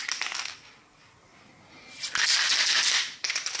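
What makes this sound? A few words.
spray can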